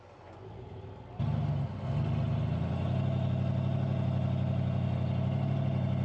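Off-road rock-crawler engine idling steadily close by. It comes in abruptly about a second in, after a quieter stretch.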